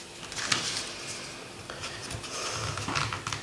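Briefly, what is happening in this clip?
Folded paper triangles of a 3D origami model rustling, crinkling and scratching as hands press and work them into place.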